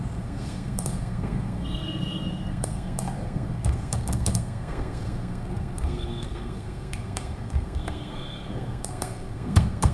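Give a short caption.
Computer keyboard keys and mouse buttons clicking at irregular intervals, over a low steady hum.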